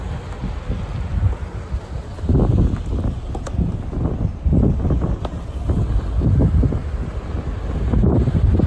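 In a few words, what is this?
wind noise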